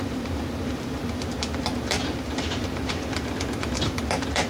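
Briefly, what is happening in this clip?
A utensil stirring thick hot process soap batter in a plastic mixing bowl: scattered light clicks and taps against the bowl.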